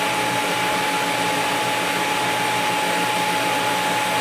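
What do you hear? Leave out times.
TIG arc on stainless sanitary tubing from a Miller Dynasty 350 at a set, unpulsed current: a steady hiss with a constant high whine through it, level and unbroken.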